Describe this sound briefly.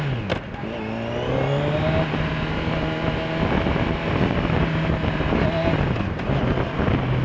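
Motorcycle engine running through the gears, its pitch climbing and dropping as it accelerates and eases off.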